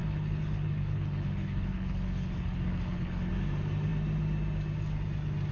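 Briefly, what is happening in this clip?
Cummins ISX diesel engine of a Kenworth W900L truck running at low speed as the truck creeps along, heard from inside the cab as a steady low drone whose pitch shifts slightly a few times.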